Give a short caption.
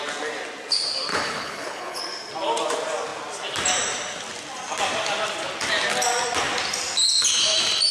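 Echoing voices in a large indoor hall during a basketball game, with a basketball bouncing on the hardwood court.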